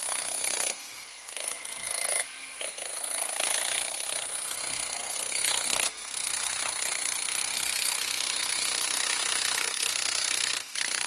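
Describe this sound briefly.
Makita HM1214C electric demolition hammer chiselling into concrete around rebar. It hammers continuously, with several brief stops and restarts.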